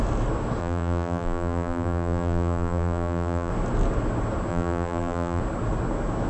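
Steady road and tyre noise inside a moving car, with a couple of faint swishes as oncoming vehicles pass.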